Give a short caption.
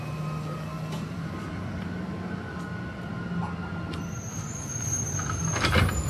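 Autocar Xpeditor garbage truck's engine running steadily.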